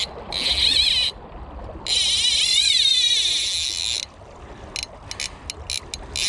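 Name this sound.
fishing reel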